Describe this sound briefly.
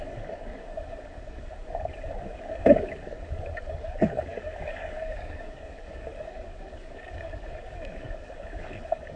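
Muffled underwater sound through an action camera's waterproof housing: a steady hum with a few short knocks.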